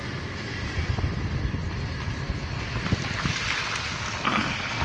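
Wind buffeting the microphone over the low rumble of a moving vehicle. In the last couple of seconds, water splashes from its tyres on a flooded road.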